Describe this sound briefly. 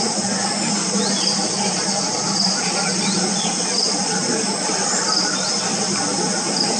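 Steady, high-pitched insect chorus.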